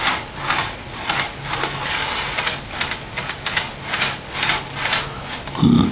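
N-scale model coach pushed by hand along the track, its wheels making a light, irregular clacking of about three clicks a second. The clacking comes from a bogie crossing a rail joint where the feeder wires were soldered on awkwardly. Near the end there is a low thump and a brief rushing noise.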